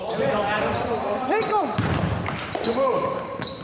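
Basketball being played in a gym: players shouting to each other, with the ball thudding on the hardwood court and a sharp knock about two seconds in.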